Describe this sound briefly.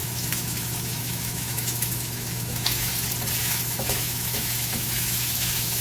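Sliced meat sizzling in a frying pan while a wooden spatula stirs it, with scattered scrapes and taps against the pan.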